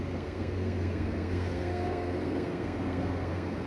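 Sulzer diesel engine of a 060-DA (ST43) diesel-electric locomotive running as it approaches at the head of a tanker freight train, heard as a steady low drone.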